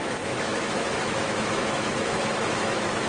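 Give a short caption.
Electric wood chipper-shredder starting up.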